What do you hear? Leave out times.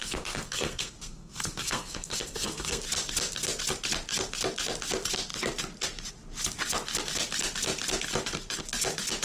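A deck of oracle cards being hand-shuffled.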